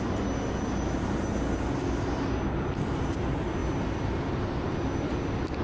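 Airport people-mover train running along its guideway, heard from inside the car: a steady running noise with a faint high whine.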